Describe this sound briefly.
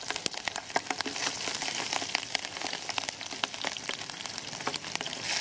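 Green chillies, onions and capsicum sizzling and spitting in hot oil in an aluminium pot: a dense crackling hiss that swells at moments as more vegetables go in.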